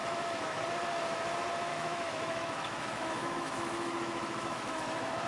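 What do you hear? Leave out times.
Outboard motor running steadily under way, a hum that wavers slightly in pitch, over the rush of water along the hull. A few faint knocks come and go.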